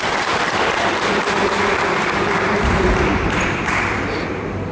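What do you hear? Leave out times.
Spectators clapping for a made free throw.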